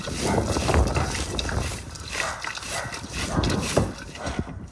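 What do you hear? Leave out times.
Hands kneading and squeezing shredded cabbage and grated carrot in an enamel basin.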